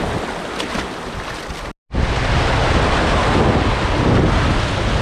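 Sea waves washing and breaking over shoreline rocks, with wind buffeting the microphone in a low rumble. The sound cuts out completely for a moment about one and a half seconds in, then comes back louder.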